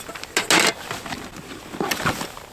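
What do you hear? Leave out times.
Camp cooking gear being unpacked from a backpack: rustling and handling.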